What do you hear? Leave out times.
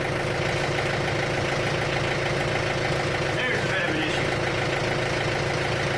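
John Deere 110 backhoe loader's diesel engine idling steadily.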